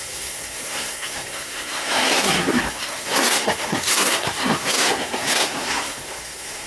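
Rubber-gloved hands squeezing and scooping thick soap suds with a sponge in a plastic tub: a run of about five short wet squishes between two and six seconds in.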